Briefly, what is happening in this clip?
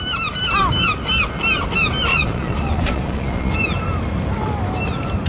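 A flock of birds calling in quick, chattering runs over a steady outdoor hiss.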